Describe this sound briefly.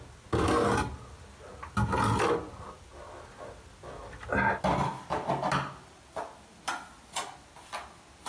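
Steel brick trowel scraping and turning mortar in a metal wheelbarrow.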